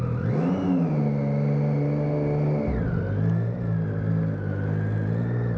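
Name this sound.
motorcycle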